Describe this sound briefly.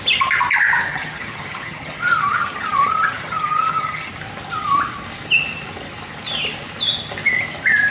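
White-rumped shama twittering (ngeriwik): a run of short chirps and trills.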